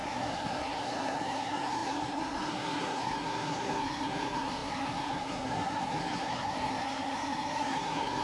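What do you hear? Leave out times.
A 3-inch FPV quadcopter's brushless motors and propellers whine steadily while the flight controller flies it home in GPS Rescue mode.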